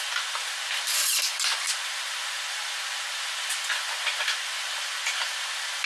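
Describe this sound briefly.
Plywood pieces, a quick-release bar clamp and a cordless impact driver being handled and set down on a wooden workbench. A series of sharp clicks and knocks with a couple of short scrapes, over a steady hiss.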